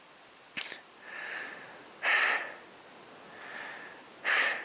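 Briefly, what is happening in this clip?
A climber breathing hard close to the microphone at high altitude.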